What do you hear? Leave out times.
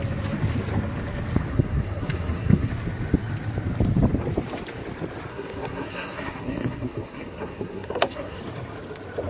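Wind buffeting the microphone on a small boat in choppy water, over a low steady rumble, with two sharp ticks late on.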